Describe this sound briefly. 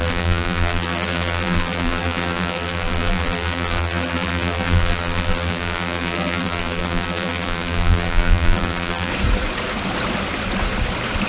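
Small garden waterfall splashing steadily into a pond, with domestic ducks quacking now and then. Occasional brief low bumps are mixed in.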